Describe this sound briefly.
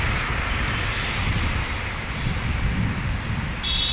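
Steady hum of distant road traffic.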